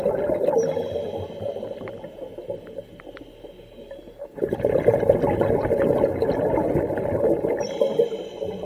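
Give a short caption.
A diver breathing underwater through a hookah regulator.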